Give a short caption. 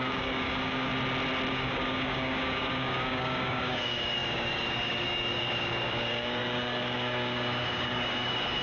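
RC plane's motor and propeller, heard from a camera on board.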